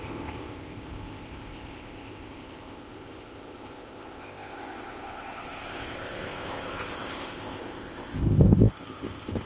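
Police vehicle engines at low speed: a car pulling away, then a Mercedes-Benz Sprinter police van driving up and stopping close by, its engine running steadily. A short loud burst comes near the end.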